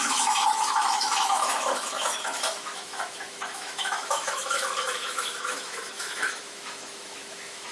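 Fruit smoothie pouring from a Kenwood smoothie maker's dispenser tap into a glass: a steady trickle with small drips that thins out and stops about six and a half seconds in.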